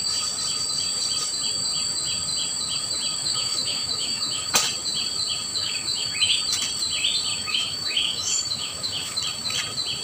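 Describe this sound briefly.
Forest insects.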